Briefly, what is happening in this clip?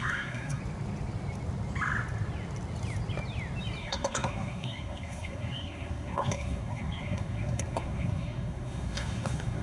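Camp cooking gear and food containers being handled.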